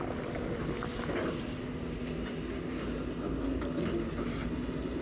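JCB tracked excavator's diesel engine running steadily as it drags stones together, with a couple of short knocks about a second and a half and four seconds in.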